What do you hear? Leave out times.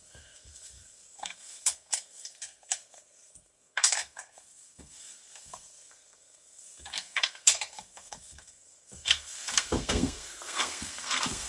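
Scattered metallic clicks and clinks of a T-shaped scrench working the guide-bar nuts on a Husqvarna 365 chainsaw as the nuts are tightened down.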